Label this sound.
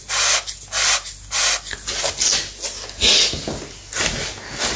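leadscrew shaft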